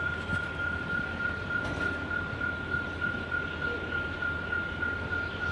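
Railway level-crossing bells ringing steadily as one high, pulsing tone, over a low, even rumble of an approaching train.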